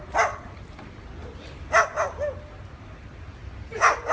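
Sulphur-crested cockatoo imitating a dog's barking: short, sharp barks in clusters, a pair at the start, a few about one and a half seconds in, and a quick run of four near the end.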